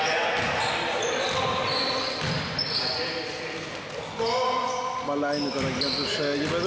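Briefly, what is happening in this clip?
Basketball game sounds in a gym: the ball bouncing on the wooden court, short high squeaks and players' voices calling out, all echoing in the large hall.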